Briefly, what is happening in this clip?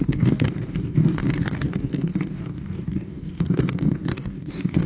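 Continuous rustling and crackling handling noise from a hand-held camera carried while walking, with scattered clicks and knocks from footsteps and the mic being jostled.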